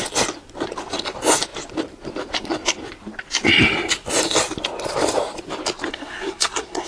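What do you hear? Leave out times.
Close-miked eating sounds: people chewing and crunching food, a dense run of irregular crisp crunches and bites.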